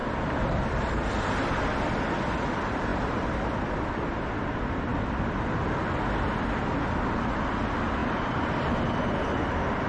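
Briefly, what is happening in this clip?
Steady road traffic noise on a busy city street: cars running and passing in a continuous, even din.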